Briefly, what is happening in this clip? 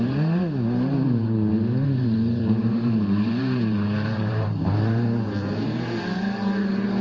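Engines of wrecked banger-race cars revving hard.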